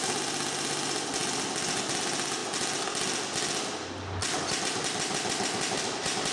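JG M4 Stubby Killer airsoft electric gun (AEG) firing on full auto from an 11.1 V battery: the gearbox cycling in a long rapid burst, a brief pause about three and a half seconds in, then a second burst.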